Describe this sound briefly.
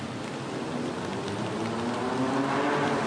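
Rain and traffic on a wet city street.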